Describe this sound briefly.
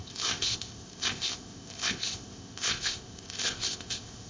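Chef's knife slicing through green onion stalks onto a cutting board.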